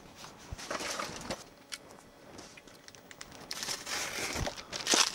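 Parcel packaging being handled on a table: a few soft knocks and rustles as a taped cardboard parcel and padded bags are moved, then crinkling building near the end.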